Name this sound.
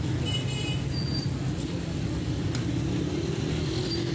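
traffic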